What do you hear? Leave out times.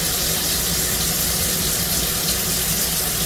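Kitchen faucet running steadily into a stainless steel sink while slices of raw beef liver are rinsed under the stream.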